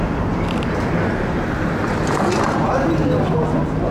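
City street ambience: a steady hum of traffic with voices of passers-by, and a brief louder burst of noise a little over two seconds in.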